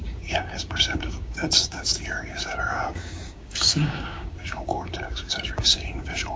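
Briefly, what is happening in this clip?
People speaking in whispers and low voices, in short broken phrases, over a steady low hum.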